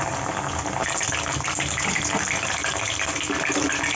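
Marinated chicken pieces frying in hot oil in a kadhai, crackling and sizzling, as a wire skimmer lifts them out; the sizzle gets louder about a second in. A sharp click, like the skimmer knocking the pan, about three seconds in.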